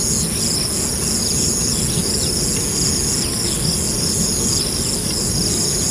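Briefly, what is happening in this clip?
Steady chorus of insects.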